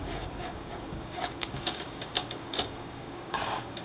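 Felt-tip marker writing on paper: faint, short scratching strokes, with a slightly longer rub near the end.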